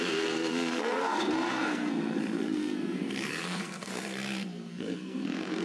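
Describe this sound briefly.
Several dirt bike engines running hard in a race, revving up and down with throttle and gear changes.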